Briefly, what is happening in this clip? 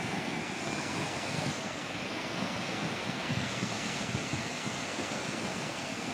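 River in flash flood, its floodwater rushing loudly.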